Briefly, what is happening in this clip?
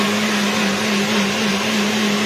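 Swan blender motor running steadily at full speed, blending ginger, garlic, oil and water into a puree, with a steady hum under the rushing whir of the blades through the liquid.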